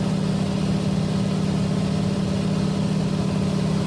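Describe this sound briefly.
Single-engine floatplane's piston engine and propeller, heard from inside the cabin, running steadily at flying power as a loud, even drone.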